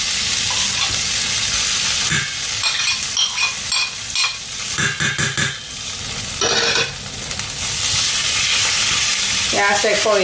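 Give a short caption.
Boiled potato pieces sizzling in hot oil in a stainless steel frying pan, a steady frying hiss throughout.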